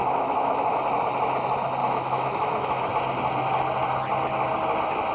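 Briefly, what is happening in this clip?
Model steam locomotive hauling a train of hopper cars, wheels rolling on the track with a steady running noise.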